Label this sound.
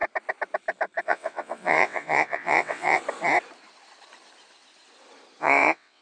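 duck call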